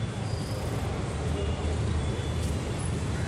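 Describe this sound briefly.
Street ambience: a steady low rumble of distant traffic, with a few faint short high tones over it.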